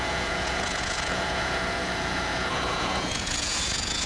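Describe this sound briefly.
Electric power drill running overhead.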